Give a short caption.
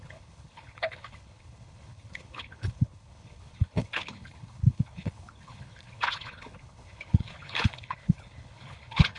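Water lapping and sloshing against a small boat's hull, with many short, irregular splashes and drips.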